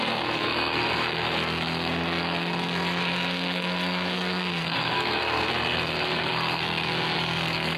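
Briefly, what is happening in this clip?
BMW R1200RT's air/oil-cooled boxer twin engine running under way, with wind noise on the microphone.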